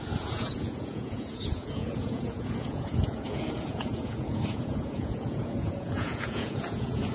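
Crickets chirping in a steady, rapid high-pitched pulse, over a low rumbling noise. The sound cuts out for an instant near the end.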